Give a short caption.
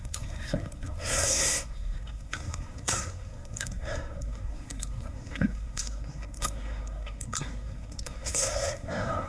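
Close-miked wet mouth sounds of curry-covered fingers being licked and sucked clean, with many sharp smacks and clicks.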